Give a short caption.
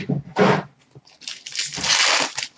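A sealed box of trading cards torn open by hand, its cardboard lid folded back, and the foil card packs inside rustling and crinkling as they are pulled out and handled.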